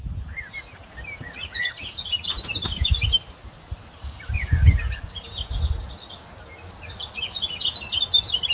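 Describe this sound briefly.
Small birds singing in three short bouts of quick chirps, over a low uneven rumble of wind on the microphone.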